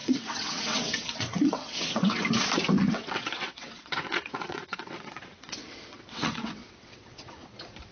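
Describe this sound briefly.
Hands working compost in a plastic potting tray while sowing seed trays.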